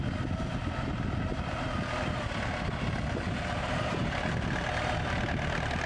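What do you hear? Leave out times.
CLAAS Talos 240 tractor's diesel engine running under load as it pushes soil with its front dozer blade.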